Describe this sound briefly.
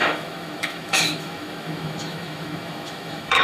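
Working kitchen sounds: a steady hum of kitchen equipment with a few sharp clinks and knocks of kitchenware.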